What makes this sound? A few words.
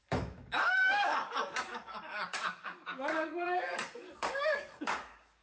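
bottle flip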